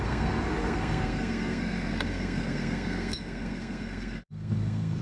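Motor vehicle engines running as traffic passes on the road, with two light clicks in the middle. The sound cuts out for an instant about four seconds in, then a steadier low engine hum carries on.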